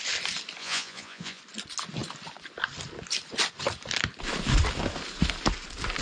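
Footsteps of several people walking through bush, crunching leaf litter and twigs and brushing through undergrowth in irregular steps. A low rumble joins about four and a half seconds in.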